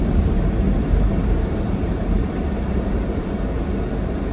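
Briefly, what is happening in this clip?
Car driving through city streets: low, steady engine and road rumble, heard from inside the car.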